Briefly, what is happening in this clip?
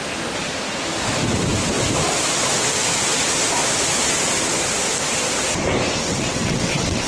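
Strong hurricane wind with rain, the gusts buffeting the microphone in low rumbles.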